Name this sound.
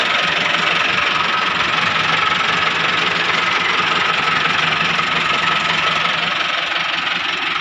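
tractor engine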